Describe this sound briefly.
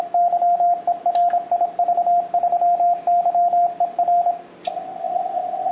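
Morse code (CW) keyed on the 20-metre band, coming from an Icom HF transceiver's speaker. It is a dense run of beeps near one mid pitch over light hiss, with short breaks a few times.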